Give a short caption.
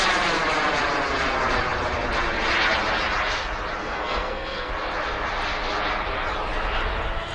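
Model jet's EvoJet 220 turbine running hard as the BVM Renegade flies past, a rushing whine that swells and sweeps in a phasing swoosh.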